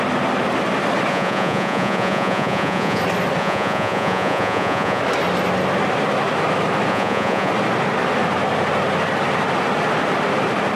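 Liebherr T 284 mining dump truck's large diesel engine running with a steady drone as the truck rolls slowly forward, with one short click about halfway through.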